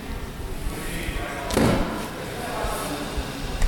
Sound effects > Other mechanisms, engines, machines
Book demagnetizer
Sound of the book security deactivator machine in the library of the Faculty of Arts and Humanities at the University of Porto. Recorded with a Tascam DR-40X
books, library, security